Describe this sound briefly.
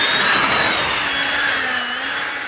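Radical Rocket RR01 test vehicle's motors running at high power: a loud rushing whine with several wavering pitches.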